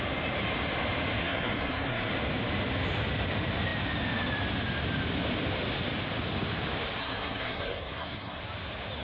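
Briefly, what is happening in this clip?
Boeing 767's twin jet engines at high power on the runway.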